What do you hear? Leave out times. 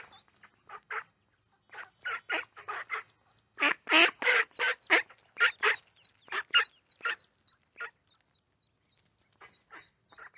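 Female mallards quacking close to the microphone in runs of short, rapid quacks with pauses between runs, while mallard ducklings peep high and thin alongside.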